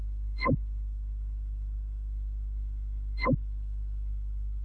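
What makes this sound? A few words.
mouse click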